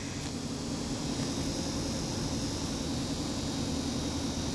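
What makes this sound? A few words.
car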